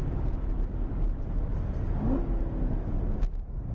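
C7 Corvette's V8 engine running as the car drives past on a race track, with a brief rise in pitch a little past halfway.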